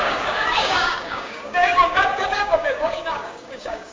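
Speech: people talking, with background chatter.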